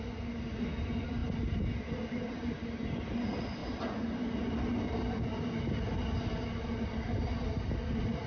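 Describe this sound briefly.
Intermodal freight train rolling past, its wagons making a steady rumble on the rails with faint wheel squeal now and then.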